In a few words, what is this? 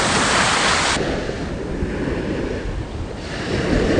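ocean waves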